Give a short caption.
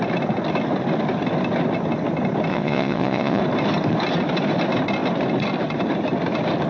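Slow block-lava front of Hekla advancing: cooled, glassy lava blocks cracking, breaking and tumbling in a steady dense crackle over a rumble, sounding like breaking glass.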